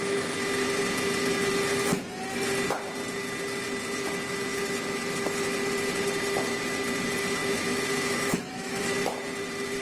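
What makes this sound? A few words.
bowling machine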